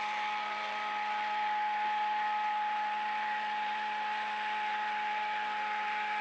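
Immersion (stick) blender running steadily at an even pitch with its blade submerged, mixing lye water into melted oils and shea butter for hot process soap.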